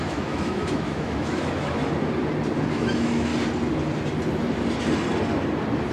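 Loaded coal hopper cars of a freight train rolling by: a steady rumble of steel wheels on rail with clicking at the rail joints and a faint wavering wheel squeal.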